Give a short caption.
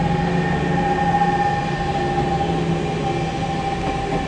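Electric passenger train running on the station tracks.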